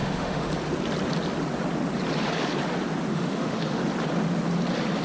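Steady wash of the sea against the shore with light wind on the microphone, and a few faint clicks over it.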